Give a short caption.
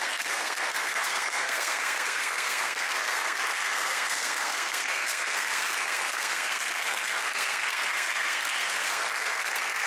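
Audience applauding steadily, a dense, unbroken clapping.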